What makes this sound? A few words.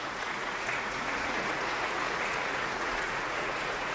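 applause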